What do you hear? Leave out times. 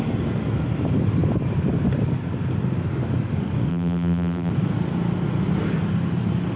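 Motor scooter running steadily at riding speed in town traffic, its engine hum mixed with road and wind noise.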